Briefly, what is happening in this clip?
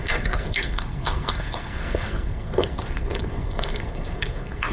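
Mouth chewing a wad of Hubba Bubba bubble gum.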